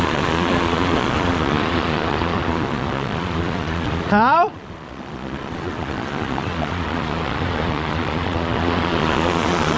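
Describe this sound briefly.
Steady rush of creek water pouring over a small rocky cascade.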